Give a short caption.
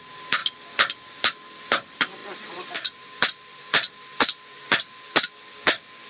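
Hand hammer forging a red-hot iron meat cleaver blank on a steel anvil block.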